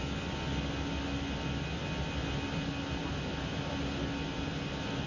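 Airliner cockpit noise in flight: a steady roar of engines and airflow with a low, even hum running through it.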